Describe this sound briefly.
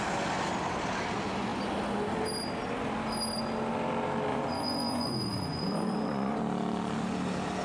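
Heavy garbage trucks driving past, their engines running under load.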